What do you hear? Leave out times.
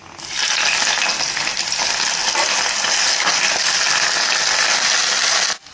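Hot coconut-oil tempering of mustard seeds, dried red chillies and curry leaves poured from an iron kadai into a curd-and-coconut pineapple pachadi, sizzling and crackling as it hits the curry.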